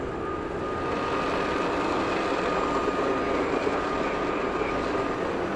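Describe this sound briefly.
Steady background noise of a large exhibition hall.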